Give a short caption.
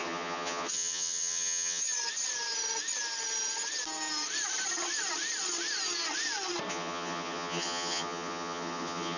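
Angle grinder with a flap disc grinding a welded seam on a steel box.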